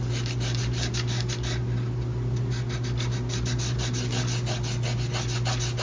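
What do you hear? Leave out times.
Colored pencil scratching rapidly back and forth on paper as a large area is shaded in.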